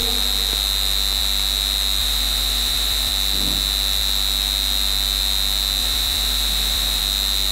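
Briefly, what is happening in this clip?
Steady electrical mains hum with a constant high-pitched whine above it, unchanging throughout: noise of the recording or sound-system chain with no other sound.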